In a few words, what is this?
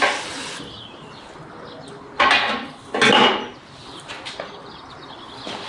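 pouring water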